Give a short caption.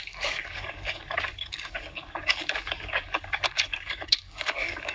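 Close-miked eating: noodles slurped in repeated bursts and chewed.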